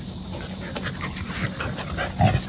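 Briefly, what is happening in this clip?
Jindo dogs playing together: panting and scuffling, with a few short louder sounds from them now and then.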